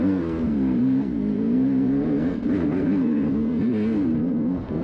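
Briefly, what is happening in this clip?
Dirt bike engine under load on a steep, rocky uphill climb, revving up and down as the throttle is worked on and off.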